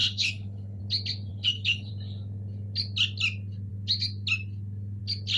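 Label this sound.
bulbul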